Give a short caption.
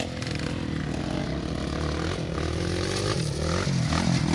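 Quad bike engines revving up and down, rising and falling in pitch throughout, with tyres scraping over gravel.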